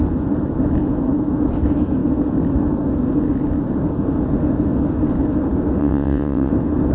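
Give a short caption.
Vehicle driving at highway speed: a steady low drone of engine and tyre noise, with a few brief clicks or knocks.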